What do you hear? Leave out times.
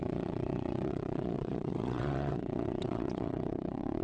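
Small dirt bike engine revving up and down while riding a muddy dirt track, heard close from the rider's own bike.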